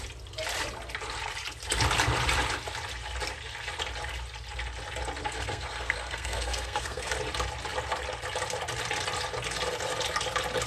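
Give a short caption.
Water from a tap pouring steadily into a plastic basin of water in a sink.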